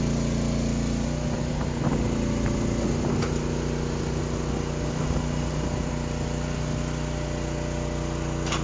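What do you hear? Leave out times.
Hydraulic firewood processor running steadily, its power unit and hydraulic pump holding a constant drone whose tone shifts a few times as the control levers are worked.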